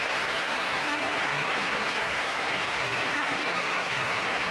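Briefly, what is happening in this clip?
Opera house audience applauding.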